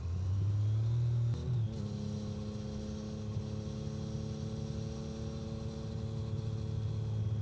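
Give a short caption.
Exhaust note of the 2017 Triumph Street Triple 765R's 765 cc inline three-cylinder engine through an SC Project SC1-R titanium exhaust, with no wind noise.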